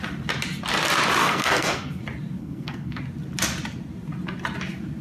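Sterile peel-pouch packaging being torn open and handled, crinkling and crackling, loudest for about a second near the start, with a shorter crinkle past halfway.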